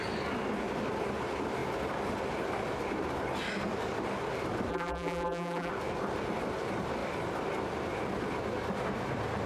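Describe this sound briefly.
Tram running along its tracks, heard from inside at the front.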